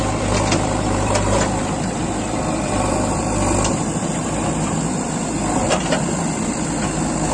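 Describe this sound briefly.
JCB 3DX backhoe loader's diesel engine running steadily while the backhoe arm digs soil, with scattered short knocks and clanks from the bucket and arm.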